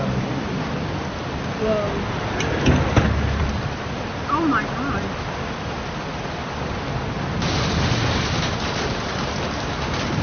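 Wind and heavy rain of an approaching tornado, heard from indoors through a glass door, with a steady low rumble under it. About seven and a half seconds in, the hiss of the wind and rain grows sharply stronger as the storm arrives.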